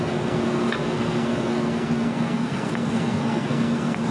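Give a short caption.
Steady drone of commercial kitchen ventilation with a low, even hum. Now and then a faint click of a knife and tongs against a plastic cutting board as a porterhouse steak is carved.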